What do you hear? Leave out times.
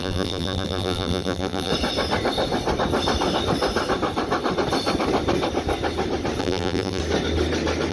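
Steam train running, heard from a carriage window: a fast, even pulsing rush of the moving train.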